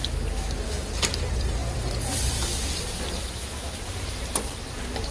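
Battered squid deep-frying in a round pan of hot oil: a steady sizzle that gets louder about two seconds in, with a couple of light clicks.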